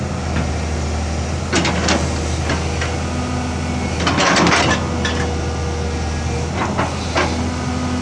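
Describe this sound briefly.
Cat 320CL excavator's diesel engine running steadily.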